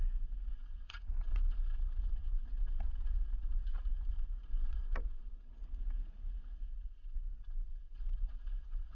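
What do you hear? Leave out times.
Wind rumbling over an action camera's microphone on a fast mountain-bike descent, with the bike's tyres crunching over rocks and dirt. Scattered sharp clicks and knocks come from the bike rattling over bumps.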